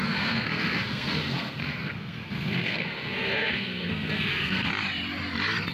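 Several dirt bike engines revving and accelerating as the bikes race past and pull away, their pitch rising and falling with the throttle.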